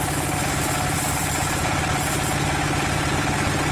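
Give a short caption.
Vertical band sawmill running steadily with a constant machine drone, its blade sawing through a log.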